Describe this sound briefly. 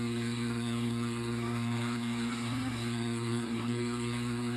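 The brushless electric motor and propeller of an E-flite Apprentice 15e RC plane run at a steady high throttle with a constant whine through the takeoff roll and climb, heard from a camera on the fuselage.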